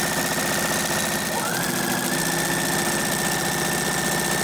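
Four-thread serger (overlocker) running at speed, overlocking fabric edges: a steady high motor whine over a rapid stitching chatter, which sags briefly about one and a half seconds in and then picks back up.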